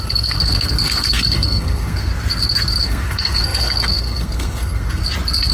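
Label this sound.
insects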